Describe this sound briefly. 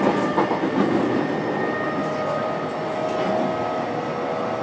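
Cabin sound of an E129 series electric multiple unit running: the Toyo Denki VVVF inverter and traction motors whine steadily over the rumble of the wheels.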